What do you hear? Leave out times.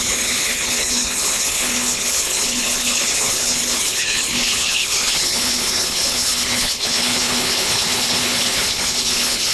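Bandsaw running and cutting through a thick wooden block, a loud steady hiss of the blade in the wood over the low hum of the machine.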